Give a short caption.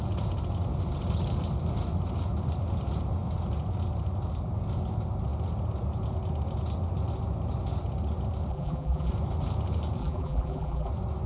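Onboard a Scania K230UB Omnilink bus under way: the Scania DC09 diesel engine runs with a steady low drone, a faint whine comes from the ZF Ecomat automatic gearbox, and frequent clicks and rattles come from the saloon's panels and fittings.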